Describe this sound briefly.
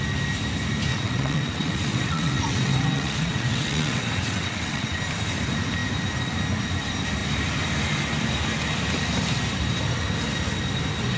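A steady low engine rumble, as of distant vehicles, with a faint steady high whine above it and a few soft chirps.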